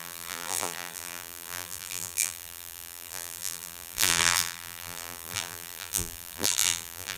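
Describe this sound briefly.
Electric brad gun firing brads to nail the wedge bar back onto a wooden Langstroth frame.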